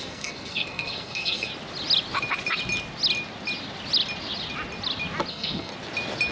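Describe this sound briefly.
Nigerian Dwarf goats calling in short bursts, including a young buck kid making rutting buck noises, with scattered short knocks throughout.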